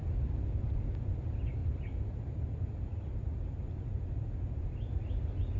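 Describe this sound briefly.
Steady low outdoor rumble with faint bird chirps.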